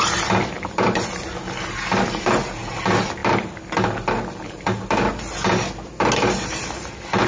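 A metal spoon knocking and scraping against the side and bottom of a metal pot, about once or twice a second, as spaghetti is stirred in boiling water.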